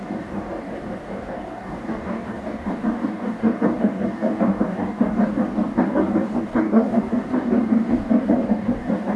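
Distant exhaust beats of a steam locomotive working hard up a steep 1 in 49 gradient. The beats come at about four a second and grow louder about three seconds in.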